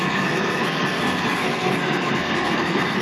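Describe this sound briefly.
Diesel locomotive engine running steadily as the locomotive rides a turning turntable.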